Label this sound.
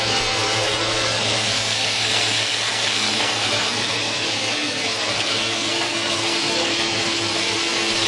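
frying pan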